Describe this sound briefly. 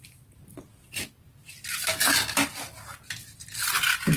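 Plastic CD cases and discs being handled.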